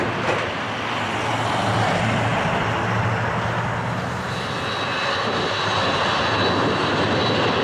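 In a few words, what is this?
jet airliner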